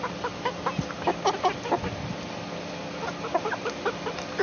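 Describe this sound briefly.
A flock of young chickens about eleven weeks old clucking and cheeping in many short, scattered calls, over a steady low hum.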